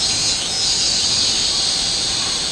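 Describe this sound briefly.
Minmin-zemi (robust cicadas, Hyalessa maculaticollis) singing.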